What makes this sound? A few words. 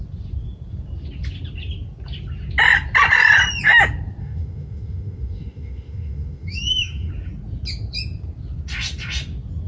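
rooster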